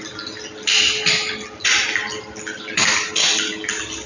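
Half a dozen irregular scuffs and taps as someone moves about, each short and fading quickly, ending in a sharper click near the end, over a faint steady hum.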